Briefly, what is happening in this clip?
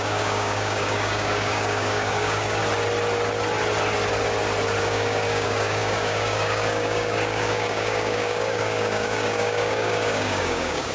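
A pontoon boat's outboard motor running steadily under way, over a hiss of wind and splashing water.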